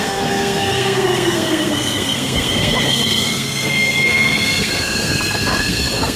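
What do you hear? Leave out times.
F-15 fighter's jet engines spooling up.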